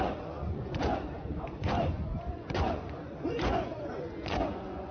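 A crowd of Shia mourners beating their chests in unison (matam), a loud slap about every 0.9 seconds, six times, with massed chanting voices between the strikes.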